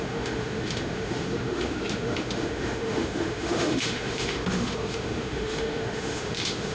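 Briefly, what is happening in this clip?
Scattered light clicks and taps from painting tools and paint being handled while acrylic is worked onto a textured canvas.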